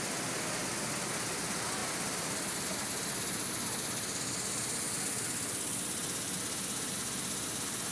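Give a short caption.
Sunflower seed hulling line running: vibrating screens, shaken by their vibration motors, carrying a stream of seeds and hulls, a loud, steady machine noise.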